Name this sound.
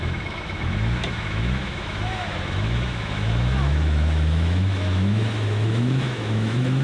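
4x4 engine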